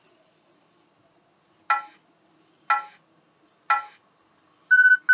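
Interval workout timer counting down: three short beeps a second apart, then two longer, steady beeps close together marking the end of the work interval and the cue to switch sides.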